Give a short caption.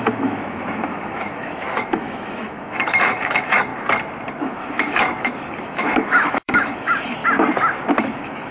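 Sewer inspection camera's push cable being fed down the line by hand, with irregular clicks, knocks and short squeaks as the rod and camera head advance through the pipe.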